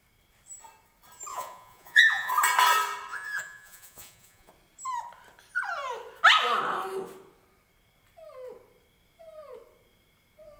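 Indian Spitz puppy crying: two loud, drawn-out yelps about two and six and a half seconds in, then a string of short, fainter whimpers that slide down in pitch, roughly one a second.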